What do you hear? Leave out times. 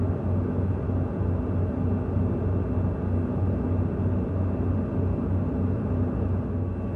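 Steady cabin noise of a CRJ-200 regional jet at cruise: the drone of its rear-mounted turbofan engines and the rush of air past the fuselage, with several steady hum tones running through it.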